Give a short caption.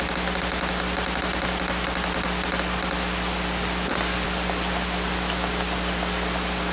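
Small metal screws clicking as they are handled and dropped into the screw holes of a Toughbook CF-19's rear cover.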